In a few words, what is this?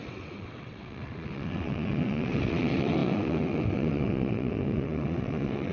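ocean surf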